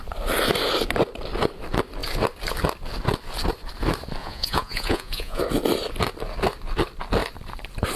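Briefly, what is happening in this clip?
Passion-fruit ice being bitten and chewed close to the microphone, a dense run of rapid crunches.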